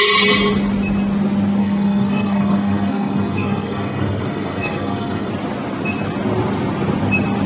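Powered-on LH MHG 80 portable induction heater cabinet humming steadily. A faint short high pip sounds about every second and a quarter, and a louder beep comes right at the start.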